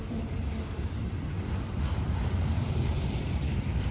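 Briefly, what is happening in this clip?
Double-stack intermodal freight train rolling past.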